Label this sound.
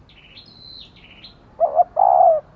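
dove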